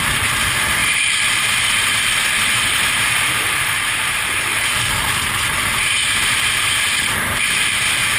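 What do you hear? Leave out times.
Airflow rushing over a helmet camera's microphone during a parachute descent, a steady wind hiss with a few brief louder gusts.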